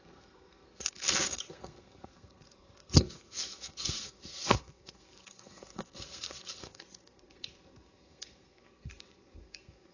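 Something being torn and crinkled in a few noisy spurts, with a sharp click about three seconds in and scattered light ticks near the end.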